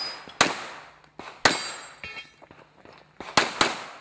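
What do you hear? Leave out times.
Pistol shots fired in a fast, uneven string.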